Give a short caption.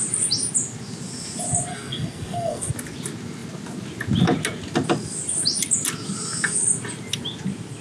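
Birds chirping now and then in short rising calls, over a few clicks and knocks from rubber hoses and fittings being handled and pushed onto an engine's lower intake manifold.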